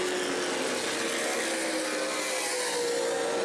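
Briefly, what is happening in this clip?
Modified race car engines running laps together, several overlapping engine notes rising and falling in pitch as the cars accelerate and pass.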